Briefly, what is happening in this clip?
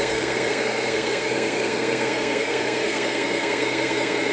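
Small electric motor of a toy remote-control fire truck running with a steady buzzing whine.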